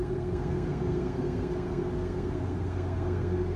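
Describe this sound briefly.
Cabin drone of a Bombardier Q400's Pratt & Whitney PW150A turboprops and propellers during the climb after takeoff: a steady, loud hum with a held low propeller tone.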